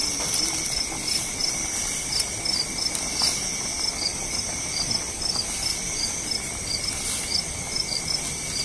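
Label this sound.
cricket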